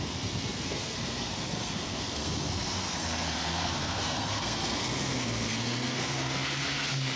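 Road traffic on wet asphalt: a steady hiss of tyres on the wet road, with a vehicle engine's hum coming in about halfway through and growing louder toward the end.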